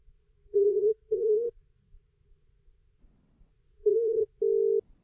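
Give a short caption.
Mobile phone ringback tone on a call ringing out unanswered, heard through the phone's speaker.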